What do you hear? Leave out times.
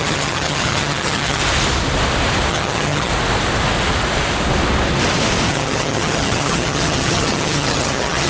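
Loud, steady wind noise buffeting the microphone over a low rumble.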